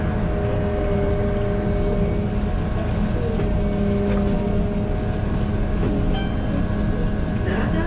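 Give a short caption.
Inside the driver's cab of a city bus moving through traffic: a steady low running rumble with several constant whining tones over it.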